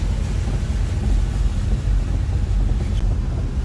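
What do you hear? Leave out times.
Steady low rumble of a car driving on a rain-soaked road, heard from inside the cabin.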